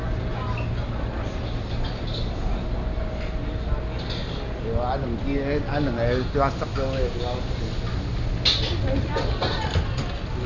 Aly., Lane, Tonghua St. - Walking in a small alley
Walking in a small alley, Traffic noise, Various shops